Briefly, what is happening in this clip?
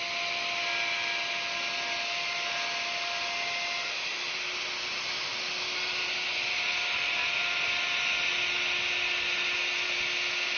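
Electric plunge router running at speed, its bit cutting into a wooden board as it is guided along a pattern. It makes a steady whine over a hiss, with its tones shifting now and then as the cut goes on.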